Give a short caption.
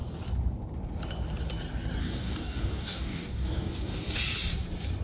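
Low wind rumble on the microphone, with scattered light clicks and scrapes from a hand working a spinning rod and reel.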